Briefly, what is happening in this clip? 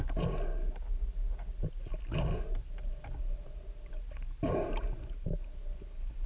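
Muffled underwater water noise picked up by a camera in its housing.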